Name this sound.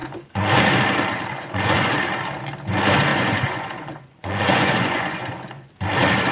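sewing machine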